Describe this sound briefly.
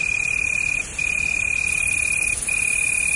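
Crickets trilling faintly.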